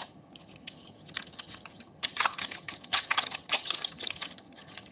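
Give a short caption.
Crinkling of band-aid-style wrappers on individually wrapped gummy candies as they are handled and one is peeled open. It comes in bursts of crackling.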